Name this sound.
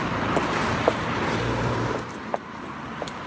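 traffic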